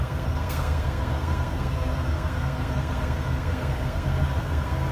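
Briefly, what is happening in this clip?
Steady low machine hum with a few faint steady higher tones, unchanging throughout.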